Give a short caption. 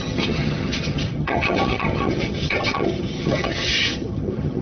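Metal clinks and scrapes as the driveshaft's rear U-joint and its retaining straps are worked loose from the pinion yoke by hand.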